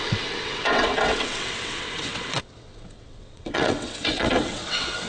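Frozen cauliflower-breaded chicken tenders being handled into a Ninja air fryer basket: a few light knocks and rustles over a steady hiss, which cuts out for about a second midway.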